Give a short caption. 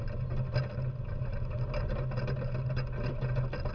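ATV engine running steadily as the quad drives across rough dirt: a constant low hum, with frequent small clicks and rattles over it.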